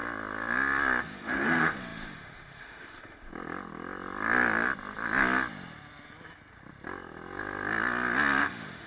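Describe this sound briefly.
Dirt bike engine revving hard and easing off again over and over.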